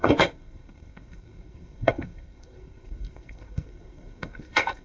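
Sharp clicks and knocks of kitchenware being handled on a stone countertop: a bowl of mustard paste lifted and set down. A double knock comes right at the start, one about two seconds in, and a quick run of three near the end.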